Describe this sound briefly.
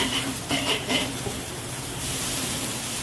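Metal grill spatula scraping and clinking on the cooking grate of a Weber charcoal kettle grill as meats are flipped, in two bouts.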